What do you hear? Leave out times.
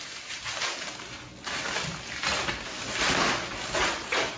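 Clear plastic packaging rustling and crinkling in irregular swishes as it is pulled off a folding chair's mesh seat.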